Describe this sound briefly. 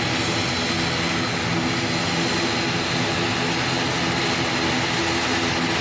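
ATR 72 twin turboprop engines running at taxi power.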